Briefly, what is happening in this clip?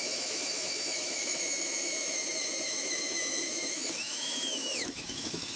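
Black & Decker 1321 half-inch heavy-duty corded drill boring a 2 9/16-inch spade-type bit through wood: the motor whine starts suddenly and runs steadily under load, bogging down a little.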